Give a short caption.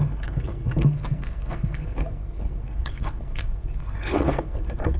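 Close-miked mouth sounds of eating rice and egg curry by hand: chewing, lip smacks and small wet clicks throughout. A few louder wet sounds stand out.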